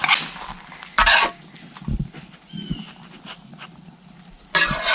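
A long metal spatula scraping and scooping across a quarter-inch-thick steel Fire Disc cooker in several short strokes, the longest and loudest near the end, with a brief ringing note after it.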